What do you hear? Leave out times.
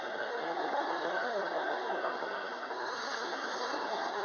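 Freight train covered hopper cars and boxcars rolling past at speed: the steady noise of steel wheels running over the rails.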